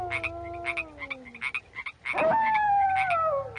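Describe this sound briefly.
A frog chorus croaking in a fast, dense rhythm.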